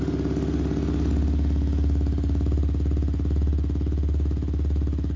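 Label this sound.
motorcycle exhaust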